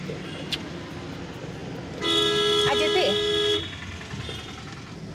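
A car horn sounding one steady two-tone blast of about a second and a half, midway through, over the steady road and engine noise heard from inside a moving car.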